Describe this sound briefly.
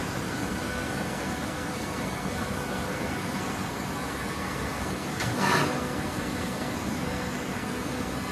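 Hydraulic horizontal baler running.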